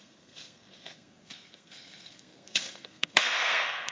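A small red bang rocket (Knallrakete) going off: faint crackling of its burning fuse, then a short hiss as it launches with no whistle, and a loud sharp bang a little over three seconds in, followed by a rush of noise that dies away.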